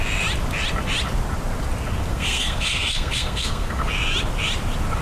바람이 나오는 날_Gusty day in Chuncheon
5 May 2020, 11:30